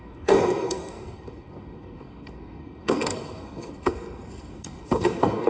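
Plastic push-pin rivets and the plastic fender panel of a Kawasaki Mule SX clicking and knocking as the rivets are pulled out with pliers and the panel is worked loose by hand. There is a sharp click about half a second in, another about three seconds in, and a cluster of rattling knocks near the end.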